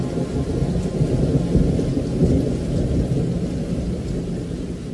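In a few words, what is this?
thunderstorm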